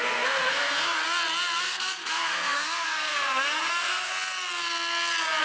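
A sport motorcycle's engine is held at high revs during a burnout, its pitch wavering up and down as the throttle is worked. It dips briefly about two seconds in.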